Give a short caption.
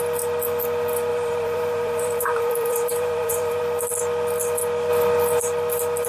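Hand-held vegetable peeler scraping the skin off a raw potato.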